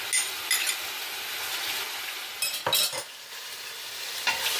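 A metal spoon clinks a few times against a small glass bowl while scraping out ginger-garlic paste, followed by a few knocks near the middle, then a wooden spatula stirring chicken pieces in oil in a stainless steel pot, faintly.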